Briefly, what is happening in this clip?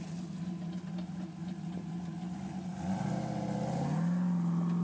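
GM Performance Parts LS3 6.2-litre V8 in a Jeep crawler running at low speed as the Jeep drives past.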